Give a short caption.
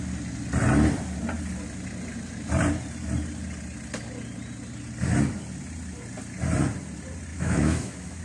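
1967 Ford Fairlane 500's engine idling steadily, with about a dozen short throttle blips that rev it up and drop back.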